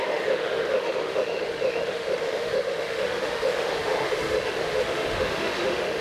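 Model freight train's cars rolling past close by on the track, a steady rumble of wheels on the rails.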